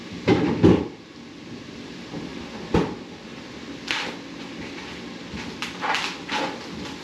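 Household knocks and bangs, like a door or cupboard being opened and shut: two heavy knocks about half a second in, a sharp thump about two and a half seconds in, then a few short rustling bursts as a tray of chicken breasts in plastic packaging is handled.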